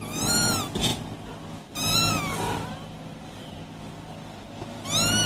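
Four-week-old kittens mewing: three short, high-pitched mews spread through the moment, each rising then falling in pitch.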